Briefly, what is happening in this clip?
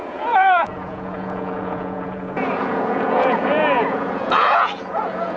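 People yelling and crying out in high, wavering voices, with no clear words.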